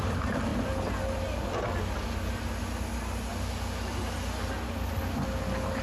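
Diesel engines of hydraulic excavators running at work, a steady low rumble, with a sharp clank about one and a half seconds in and weaker knocks near the end.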